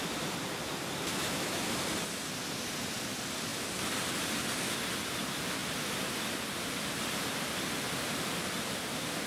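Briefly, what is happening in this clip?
Waterfall rushing: a steady, loud noise of falling water that jumps abruptly in level several times.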